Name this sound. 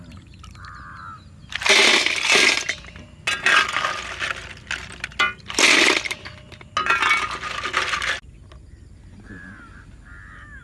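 snail shells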